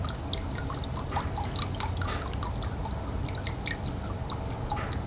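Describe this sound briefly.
Stream water trickling, with many small drips and splashes.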